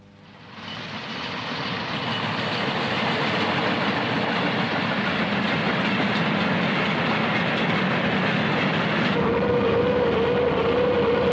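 Freight train passing close at speed, a loud steady rush of wheel and wagon noise that comes up about half a second in. About nine and a half seconds in, trench-digging machinery takes over with a steady, slightly wavering whine.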